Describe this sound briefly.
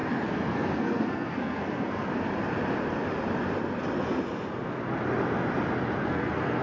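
Tractor-trailer trucks' diesel engines running as the rigs drive slowly past one after another, a steady loud rumble with tyre noise. It dips briefly a few times where one truck gives way to the next.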